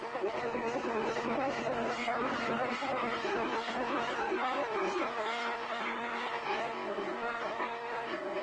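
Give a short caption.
Steam-hauled passenger train passing: a rapid, regular beat of the locomotive and its carriages running on the rails.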